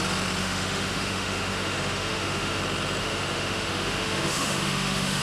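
John Deere 5310 tractor's three-cylinder diesel engine running at a steady speed, a loud even drone with no change in pitch.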